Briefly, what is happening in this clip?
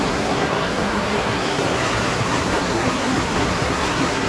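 River whitewater rushing steadily around a kayak in a rapid, close to the microphone.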